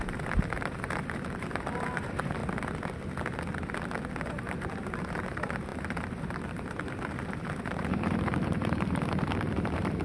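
Rain falling on pond water and grass: a steady, even patter of many small drops. A low rumble grows louder near the end.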